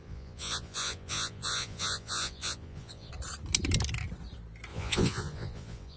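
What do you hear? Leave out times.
Aerosol can of black zinc cold-galvanising paint spraying in many short hissing bursts.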